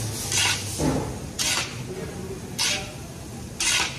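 Long metal ladle stirring diced carrots and green beans in a large kadai, scraping across the pan in four short strokes about a second apart.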